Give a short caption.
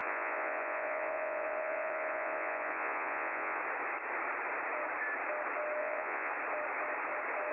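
Weak Morse code (CW) from the SV2AHT amateur radio beacon on 28231.6 kHz in the 10-metre band, received on a Yaesu FT-817. A single keyed tone sends dots and dashes at about 7 to 9 words per minute under steady, loud receiver hiss.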